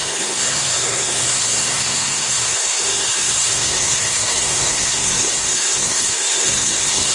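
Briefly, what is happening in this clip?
Home-built belt grinder for sanding knife blades running steadily, its abrasive belt hissing over the wheels.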